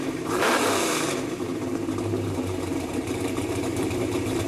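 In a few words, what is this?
car engine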